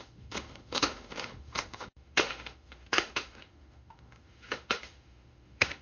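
Irregular sharp clicks and taps, two or three a second, from fidget toys being handled, with a quieter gap around three and a half seconds in and a quick cluster of clicks near the end.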